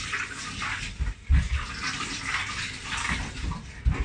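Kitchen tap running into a stainless-steel sink as plantains are rinsed, a steady splashing hiss. Two dull knocks break in, one about one and a half seconds in and one near the end.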